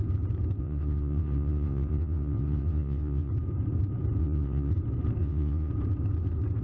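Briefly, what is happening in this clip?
Cabin noise of an Airbus A321 at takeoff thrust as it lifts off and climbs: the jet engines' steady deep rumble with a thin, even whine over it.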